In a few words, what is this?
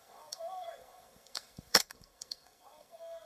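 airsoft pistol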